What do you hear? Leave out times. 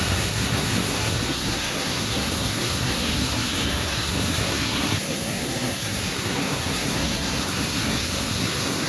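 Glen Ellis Falls, a waterfall on the Ellis River, pouring into its plunge pool: a loud, steady rush of falling water.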